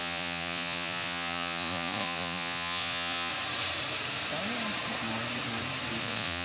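Steady outdoor background hum with faint, indistinct voices in the distance, no single sound standing out.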